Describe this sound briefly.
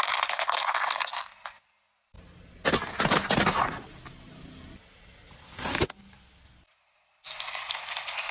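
A car tyre rolling over and crushing brittle objects such as plastic eggs and dry crackers, giving repeated cracking and crunching. It comes in about six short bursts, each cut off abruptly.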